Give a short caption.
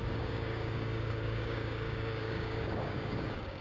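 Motorbike engine running steadily while riding, with road and wind noise.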